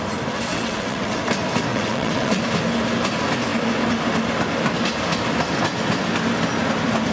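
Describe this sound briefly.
A passenger train hauled by an electric locomotive runs past close by, its wheels clattering over the rail joints.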